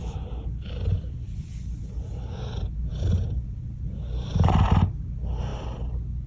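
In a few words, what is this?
dog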